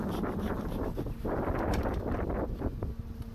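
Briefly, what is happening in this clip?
Steady hum of a strong honeybee colony in an opened hive, with scattered clicks and knocks of frames being handled.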